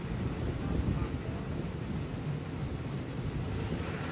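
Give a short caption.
Ordinary passenger train running along the track: a steady low rumble of the carriage with a rushing noise of air and rails.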